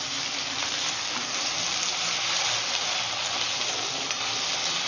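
Chopped tomatoes, onions and green chillies sizzling steadily in hot oil in a kadai, stirred with a steel ladle.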